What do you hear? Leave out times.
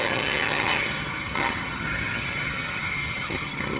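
Motorcycles in a slow group ride idling and moving off, heard from the rider's own bike.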